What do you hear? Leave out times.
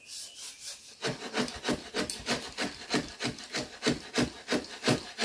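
Wooden window trim being filed down by hand.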